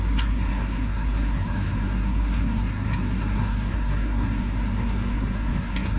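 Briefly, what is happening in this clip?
Kubota sub-compact tractor's three-cylinder diesel engine running at a steady speed while the backhoe is worked.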